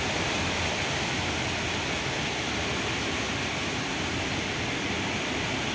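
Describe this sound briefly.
Steady rush of floodwater streaming across a street, with vehicles wading through it and engines running low underneath.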